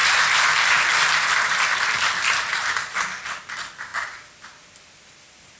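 Audience applause dying away: the steady clapping thins to a few last scattered claps and stops about four and a half seconds in.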